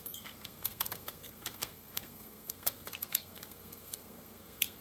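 Light, irregular clicks and taps as a small screwdriver and a laptop DC power jack with its cable are handled against a laptop palm rest's metal and plastic, with one sharper click near the end.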